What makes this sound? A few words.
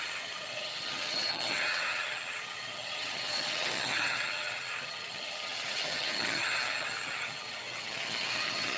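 vacuum cleaner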